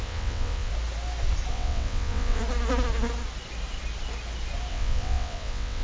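Riverside ambience: a steady low hum with insects buzzing and a few faint, short bird calls, much like doves cooing.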